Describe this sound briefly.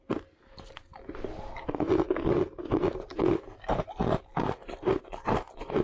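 Ice cubes being bitten and crunched between the teeth, close up.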